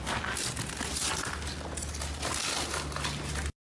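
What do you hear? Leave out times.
Footsteps crunching over dry dirt, loose stones and dry weeds, an uneven run of crackles and snaps.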